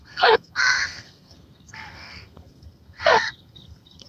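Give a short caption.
Grey francolin giving a long, irregular series of short, harsh calls, several of them falling sharply in pitch.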